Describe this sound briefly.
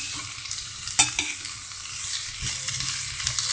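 Shredded cabbage sizzling as it stir-fries in an oiled pan.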